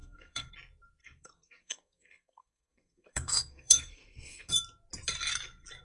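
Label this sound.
fork and bowl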